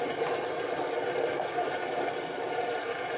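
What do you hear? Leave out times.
LG TurboWash 6 Motion front-loading washing machine in its first rinse, its drum turning over the wet laundry with a steady whir.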